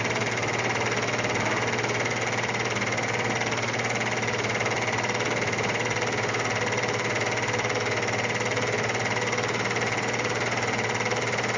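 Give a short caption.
Rubble tumbling out of a Liebherr R 964B excavator bucket into a steel dump-truck body, over a heavy engine rumble.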